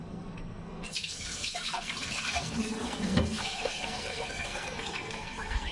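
Water pouring into a pot of fried, spiced taro pieces, starting about a second in and running steadily. It is being added after the frying-down (koshano) stage.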